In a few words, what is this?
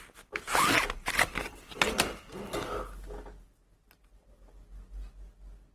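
handling noise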